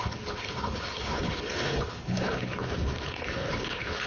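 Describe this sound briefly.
Auger bit boring through hardwood by hand, the fibres crackling and creaking as chips are lifted out, with scattered sharp clicks.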